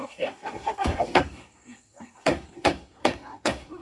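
A hammer striking nails into wood: five sharp, evenly paced blows, about two and a half a second, starting about halfway through, as when nailing up wall boards. Voices can be heard before the hammering starts.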